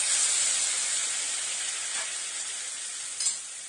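Tamarind water hitting hot sesame oil and fried green chillies in a kadai, sizzling with a steady hiss that dies down gradually as the pan cools under the liquid. A short click about three and a half seconds in.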